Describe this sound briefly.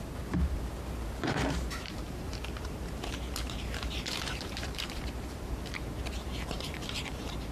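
Handling noises from hand embroidery work: rustling of cloth and thread with scattered small clicks and ticks, and a few knocks against the wooden tabletop.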